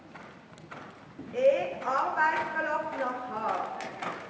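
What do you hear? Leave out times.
Dull, regular hoofbeats of a horse moving on the sand footing of an indoor riding arena.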